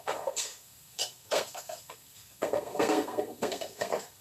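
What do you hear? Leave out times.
Rustling and small clatters of craft supplies being handled, in irregular bursts.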